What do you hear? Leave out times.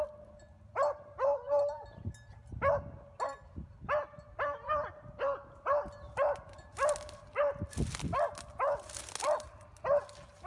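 A single beagle baying on a rabbit's scent trail.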